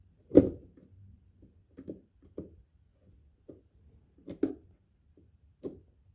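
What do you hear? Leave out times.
Flathead screwdriver turning the screw of a metal hose clamp on an ATV air filter.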